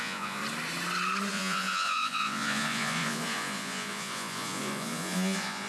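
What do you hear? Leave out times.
BMW E30 drifting: the engine revs up and down hard while the rear tyres squeal and spin on tarmac.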